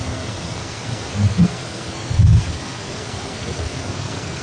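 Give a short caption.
Low rumbling background noise from a phone voice recording in an empty building.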